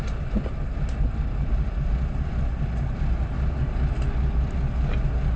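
Sportfishing boat's engine running steadily, a low even drone, with a few faint clicks on the deck.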